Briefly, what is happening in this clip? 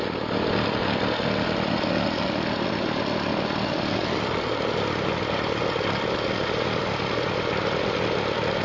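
Small single-cylinder petrol engine running steadily to drive a belt-driven air compressor for spray painting.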